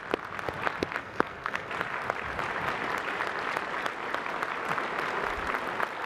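A large audience applauding: dense, steady clapping that swells and fills out about a second in, then holds.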